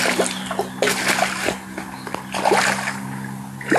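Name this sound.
fish splashing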